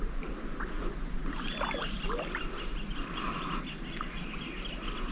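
Water splashing and sloshing around someone wading in a river. A bird whistles a short arched call about one and a half seconds in.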